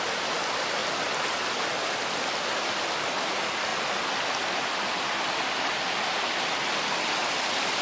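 Rocky mountain creek rushing steadily over stones and small riffles, growing slightly louder near the end.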